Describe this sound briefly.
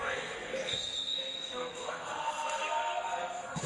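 Volleyball play in a large gym: the ball being struck and hitting the floor in sharp smacks.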